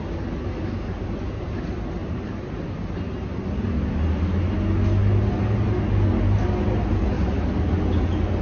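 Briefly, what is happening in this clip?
Interior sound of a Scania K230UB single-deck city bus under way.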